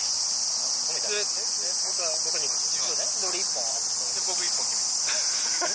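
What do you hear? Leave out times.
Chorus of night insects chirring: a steady high-pitched drone that does not let up, with faint, low voices underneath.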